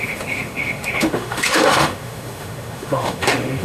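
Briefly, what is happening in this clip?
A small bird chirping.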